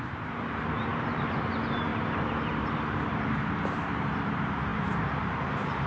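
Steady outdoor background hiss with a few faint, short bird chirps and the odd faint click.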